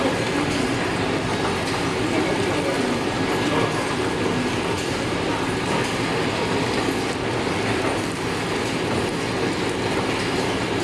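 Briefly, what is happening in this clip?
Automatic pillow-type face mask packing machine running steadily, an even mechanical noise without sudden breaks.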